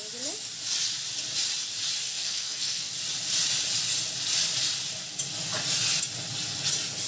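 Spice paste sizzling as it fries in hot oil in a kadai, while a steel spatula stirs and scrapes through it in repeated strokes. This is the masala being fried down (kashano) before the vegetables go in.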